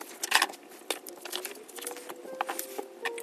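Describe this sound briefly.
Paper sheets, photocards and a tape dispenser being handled on a desk: scattered light taps and rustles.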